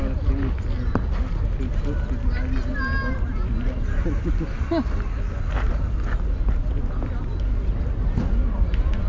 Paul-Linke-Ufer, Kreuzberg, Berlin - boule player
boule player's place at Paul-Linke-Ufer, alongside Landwehrkanal. it's the first spring day, sunny and warm, everybody seems to be out.
(geek note: SD702 DAP4060 binaural)